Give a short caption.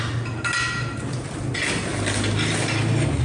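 Ceramic tile offcuts clinking and knocking against each other as they are picked up and stacked by hand: a handful of sharp clinks, some with a brief ring.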